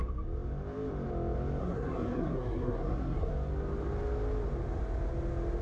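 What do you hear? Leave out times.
2020 Chevrolet Corvette C8's mid-mounted 6.2-litre LT2 V8 under full-throttle acceleration, heard from inside the cabin, its note rising through the gears with quick upshifts.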